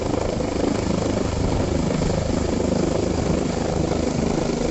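Sécurité Civile EC145 rescue helicopter hovering low over the water, its rotor and turbines running steadily and loudly.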